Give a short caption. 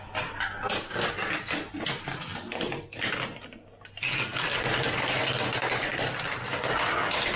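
Steel marbles rolling and clattering through a GraviTrax Pro plastic marble run: a dense stream of small irregular clicks and rattles.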